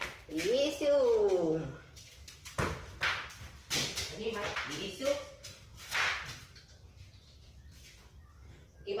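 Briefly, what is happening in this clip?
Indistinct human voices, not clear enough to make out words, with scattered sharp clicks and knocks throughout.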